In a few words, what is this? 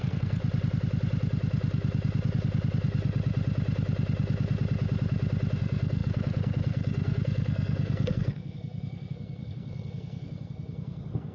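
motorcycle engine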